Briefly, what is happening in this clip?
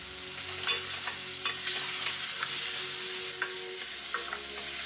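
Chicken thigh pieces frying in butter in a stainless steel pot, giving a steady sizzling hiss.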